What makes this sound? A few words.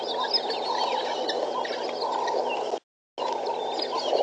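guineafowl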